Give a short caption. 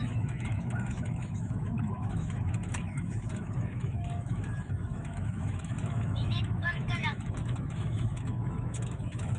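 Steady road and engine noise inside the cabin of a moving passenger van.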